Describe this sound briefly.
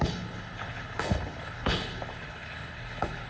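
Jeep Wrangler crawling slowly down a rock ledge: a low steady engine rumble with a handful of sharp knocks.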